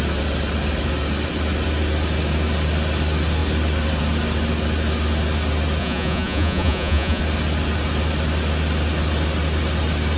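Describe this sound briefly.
Cessna 172SP's four-cylinder Lycoming IO-360 engine and propeller droning steadily, heard from inside the cabin in flight.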